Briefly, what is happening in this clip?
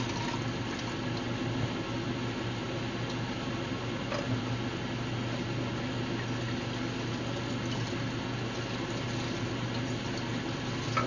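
A steady low appliance hum, with a few light clinks of a spoon and a glass lid against a metal saucepan.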